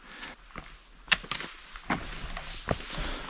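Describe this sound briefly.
Hikers' footsteps scuffing on a rocky, root-covered mountain trail, with irregular sharp taps.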